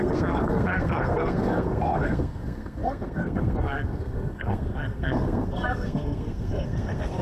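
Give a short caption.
Electric E-flite P-51 Mustang ASX radio-control plane flying past, its motor and propeller a faint whine that glides slowly up and down in pitch, heard under wind on the microphone.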